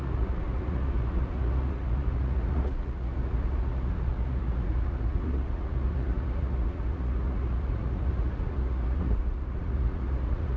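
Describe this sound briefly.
Peugeot 206 being driven: steady engine and road rumble.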